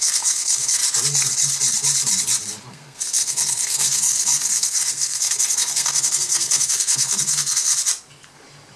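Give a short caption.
Toothbrush bristles scrubbing the circuit board of a water-damaged laptop hard drive, rapid scratchy back-and-forth strokes brushing off the residue left by the liquid.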